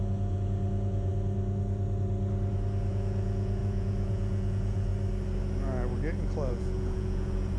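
Truck engine running steadily at a constant speed, driving the pump that pressurizes a vacuum trailer to push production water off through its hoses; its low hum changes slightly about five seconds in. A man starts talking over it near the end.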